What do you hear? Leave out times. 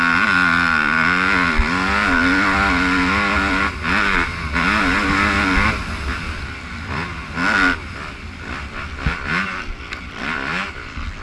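Yamaha YZ250F four-stroke motocross engine heard on board while racing. It revs up and down in long stretches of open throttle, broken by shorter off-throttle lulls, with a few sharp knocks from the track.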